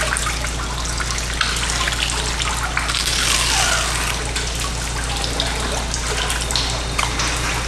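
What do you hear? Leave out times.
Tap water trickling steadily from a faucet onto a wet eel-cleaning board, over a constant low hum, with a few sharp knocks as the eel is handled.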